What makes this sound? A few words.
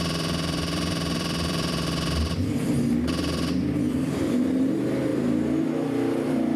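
V8 engine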